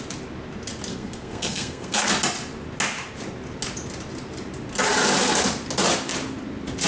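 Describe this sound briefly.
Packing tape pulled from a handheld tape gun dispenser and run across a cardboard box. Several short rasps of tape come off the roll.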